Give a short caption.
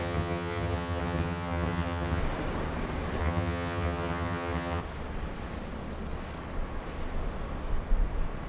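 Low, steady rumble of a passing ship's engine mixed with wind buffeting the microphone and the wash of river water.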